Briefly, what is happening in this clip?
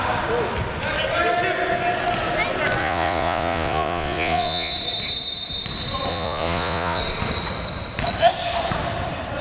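A basketball bouncing on a hardwood gym floor during play, with players' voices throughout, all carrying the echo of a large hall.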